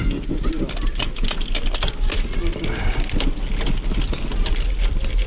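Road bike running on narrow 25 mm tyres over a rough concrete path, rattling with many irregular sharp ticks and clicks over a steady low rumble. There is a brief squeak right at the start.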